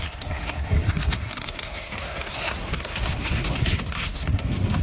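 Artisan Arroyo knife cutting through cardboard: irregular crackling and tearing of the board, with a faint tone slowly falling in pitch in the background.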